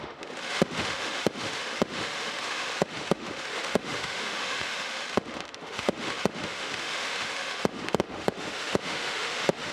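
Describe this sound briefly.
Aerial fireworks display going off continuously: frequent sharp bangs of shells bursting over a steady crackling hiss.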